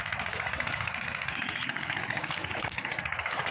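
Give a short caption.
An engine running steadily with a rapid, even pulse.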